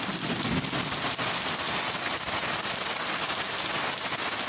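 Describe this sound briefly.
Steady rain hissing throughout a thunderstorm.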